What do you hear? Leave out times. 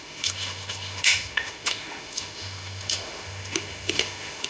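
Wooden spoon clicking and tapping against a plate of stir-fried duck.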